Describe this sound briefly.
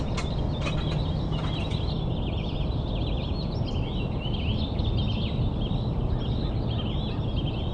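Birds chirping over a steady low noise.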